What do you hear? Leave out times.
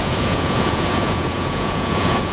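Skywalker RC plane's electric motor and propeller running steadily in flight, heard from the onboard camera over dense rushing wind.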